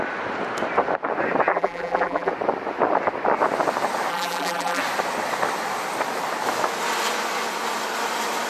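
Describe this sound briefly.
A run of edited field recordings of military aircraft: steady engine and rotor noise from a V-22 Osprey tiltrotor and helicopters, changing abruptly at each cut.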